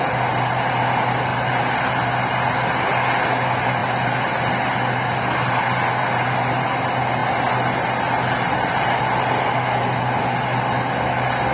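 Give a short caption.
SRT Red Line electric commuter train running between stations, heard from inside the passenger car: a steady rumble of the wheels on the rails with a constant low hum underneath.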